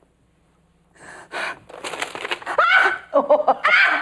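A woman gasping and exclaiming breathlessly, half-spoken, as she hunts frantically for a lost object. The sounds begin after about a second of quiet and grow louder and quicker towards the end.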